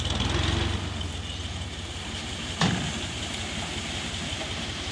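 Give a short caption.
Tractor diesel engines running while a corn picker's raised hopper empties cobs into a trailer. After a short break, a tractor engine idles while its tipping trailer unloads corn cobs onto a pile, with a couple of sharp knocks.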